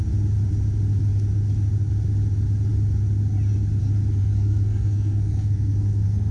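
Turboprop airliner's engine and propeller heard from inside the cabin beside the wing: a loud, steady low drone with a strong hum that does not change.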